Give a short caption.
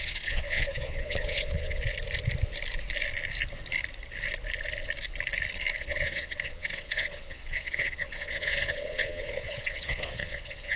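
Underwater sound through a camera's waterproof housing: a muffled, steady wash of water noise with a constant scatter of fine clicks and crackles.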